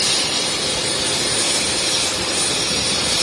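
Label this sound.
helicopter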